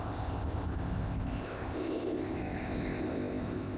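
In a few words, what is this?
truck engine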